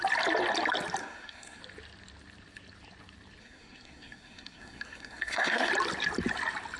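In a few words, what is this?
aquarium water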